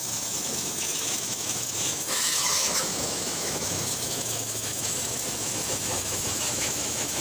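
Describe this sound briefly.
Coin-operated pressure washer spraying a high-pressure jet of water onto a motor scooter and a concrete floor: a steady hiss.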